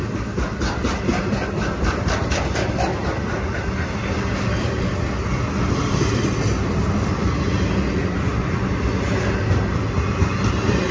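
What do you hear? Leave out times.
Intermodal freight train's container-laden well cars rolling past close by: a steady rumble of wheels on rail.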